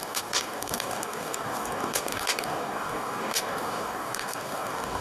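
Campfire crackling, with about ten sharp, irregular pops over a faint steady hiss.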